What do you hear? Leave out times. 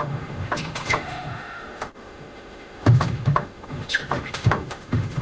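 Table tennis rally: the ball clicks sharply and irregularly off the bats and the table over a steady background hum.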